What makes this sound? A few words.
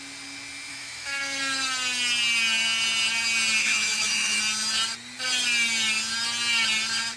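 rotary tool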